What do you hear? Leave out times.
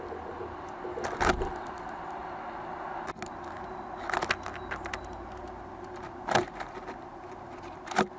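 A great tit feeding inside a seed feeder right at the microphone.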